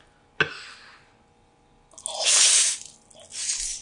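Close-miked slurping of cold spicy bibim-myeon noodles: a long loud slurp just past the middle and a shorter, softer one near the end. A single sharp click about half a second in.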